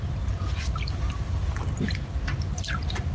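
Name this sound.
water splashing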